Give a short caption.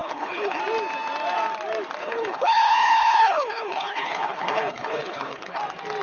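Baseball crowd cheering a home run, with many voices shouting at once.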